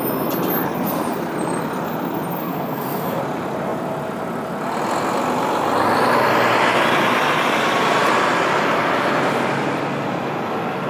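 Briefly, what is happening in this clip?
Road traffic passing close by.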